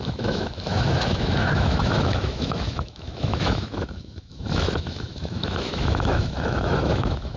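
Wind rumbling on the microphone, rising and falling, with scattered small clicks and rustles of fishing gear being handled at the rod stands.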